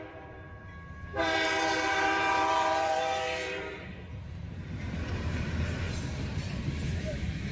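BNSF freight locomotive's air horn sounding a chord, much louder from about one and a half seconds in and cutting off about three and a half seconds in. Then the low rumble of the locomotive and freight cars rolling across the crossing.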